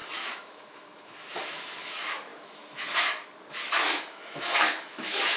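Repeated rubbing strokes against the wall as Laticrete liquid waterproofing membrane is spread and worked into the board. There are about seven swipes: a longer one around one and a half seconds in, then shorter ones coming faster in the second half.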